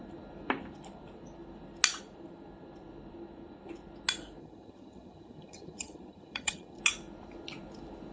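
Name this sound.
cutlery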